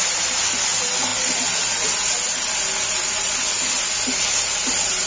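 Ginger and green-chilli paste sizzling steadily in hot oil in a kadai, with a steel spatula scraping the pan now and then as it is stirred.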